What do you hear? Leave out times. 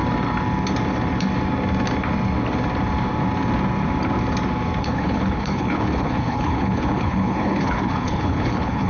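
Soba noodle-making machine running.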